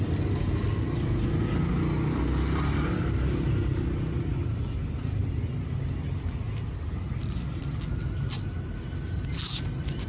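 A steady low background rumble. Over it come a few light clicks and taps of the plastic Logitech G435 headset being turned over in the hands, bunched from about seven seconds in, the sharpest one about nine and a half seconds in.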